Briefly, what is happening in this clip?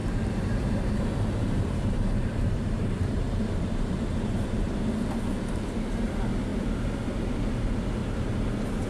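Steady low rumble of a car's engine and tyres on the road, heard from inside the cabin while driving, with a few faint ticks.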